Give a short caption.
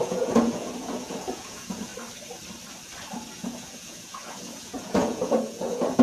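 Kitchen tap running into a sink while a cooking pot is rinsed.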